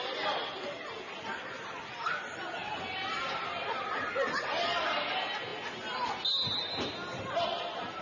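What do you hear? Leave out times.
Many overlapping voices chattering and calling out in a large gymnasium.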